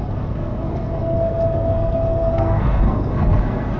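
Semi truck driving, heard from inside the cab: a steady low engine and road rumble. A faint steady whine runs for about two seconds in the middle, and a couple of low thumps come near the end.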